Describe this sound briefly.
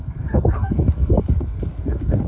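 A flock of Canada geese honking.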